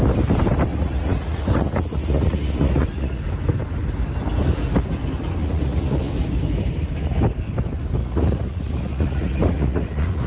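Autorack freight cars rolling past close by: a steady rumble of steel wheels on rail, with irregular clacks as the wheels pass over the track.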